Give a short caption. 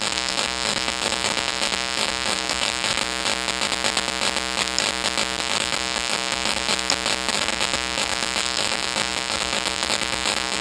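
Steady buzzing hum with a fast, even crackle throughout, unchanging over the whole stretch.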